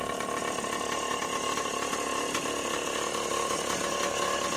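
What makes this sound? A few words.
motorcycle engine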